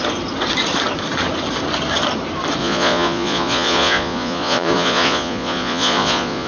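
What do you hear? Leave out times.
Battery-powered Cat's Meow cat toy running: its geared motor clicking and rattling as the hidden wand sweeps around and rustles against the fabric cover, in irregular clicks and scrapes.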